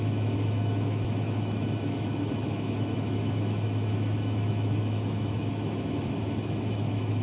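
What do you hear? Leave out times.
Propeller aircraft's engines droning steadily, heard from inside the cabin: a loud, unchanging low hum with fainter steady whining tones above it.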